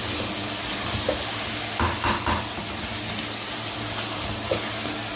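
Spatula stirring chicken koftas and potato chunks frying in a wok, over a steady low sizzle. Three quick sharp knocks of the spatula against the pan a little over one and a half seconds in, with a few lighter scrapes and taps elsewhere.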